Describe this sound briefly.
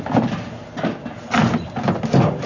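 Stiff plastic fender liner being wrestled out of a pickup's wheel well: irregular scrapes, flexing creaks and knocks of the plastic against the wheel arch and tyre.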